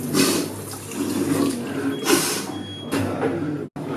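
Water running from a tap into a small washbasin, with three louder splashes as water is cupped up to the face.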